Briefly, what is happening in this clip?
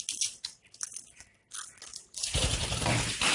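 Ringneck parakeet's beak crunching and clicking on a small toy in scattered bursts.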